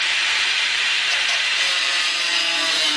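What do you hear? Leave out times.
Electric angle grinder cutting through a metal bracket, its whine dipping in pitch and recovering as the disc bites into the cut.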